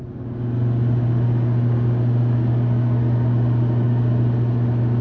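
Penn Zephyr ceiling exhaust fan running with a strong, steady low buzz over the rush of air: the fan's buzzy condition. The buzz builds up over about the first second, then holds steady.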